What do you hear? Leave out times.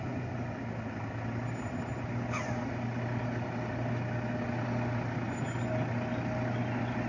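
Diesel engine of a Volvo heavy-haul tractor unit pulling a loaded multi-axle girder trailer at crawling speed, getting louder as it approaches.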